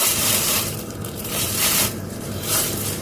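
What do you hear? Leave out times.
Thin plastic disposable glove crinkling and rustling in several bursts as it is handled and peeled off a hand.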